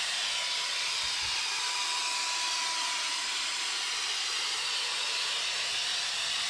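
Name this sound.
paint sprayer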